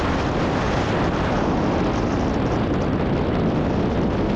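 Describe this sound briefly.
Wind blowing across the microphone: a loud, steady rush with no breaks.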